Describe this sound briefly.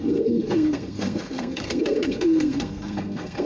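Domestic pigeons cooing in a loft of wire-fronted cages, many low warbling coos overlapping.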